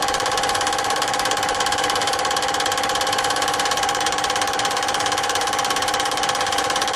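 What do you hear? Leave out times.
Steady machine hum with several fixed pitches over a light hiss, unchanged through the picture cuts: running noise from the transfer of a silent 8mm cine film, not sound from the filmed scenes.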